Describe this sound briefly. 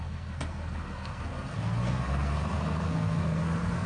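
Tata 1612 4x4 truck's diesel engine working under load as the truck wades through a river.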